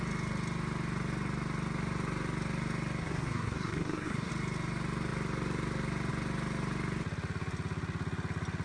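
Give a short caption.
A small engine running steadily.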